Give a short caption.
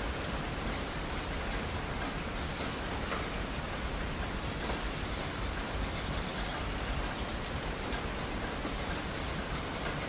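Steady rain falling: an even hiss with scattered sharp drop ticks now and then.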